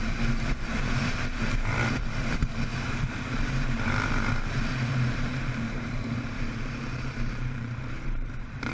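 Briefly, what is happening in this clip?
KTM 525 XC quad's single-cylinder four-stroke engine under way, the throttle opened and closed again and again so the pitch climbs and drops.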